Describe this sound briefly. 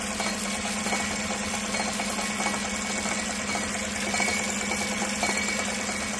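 2016 Chevy Tahoe's 5.3-litre V8 idling steadily, heard from under the truck, with a light rattle underneath. The rattle turns out to be the inside of the driver-side catalytic converter crumbling apart.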